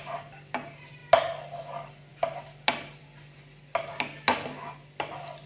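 Spatula scraping and knocking against a non-stick frying pan while stirring frying garlic and onion: about a dozen irregular strokes, over a steady low hum.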